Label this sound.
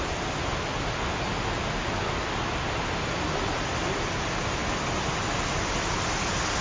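waterfall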